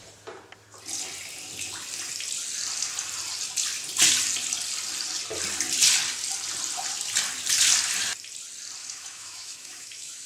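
Water running from a tap into a bathroom sink, with about three loud splashes as water is scooped up and splashed on the face; the running water drops sharply to a quieter trickle about two-thirds of the way through.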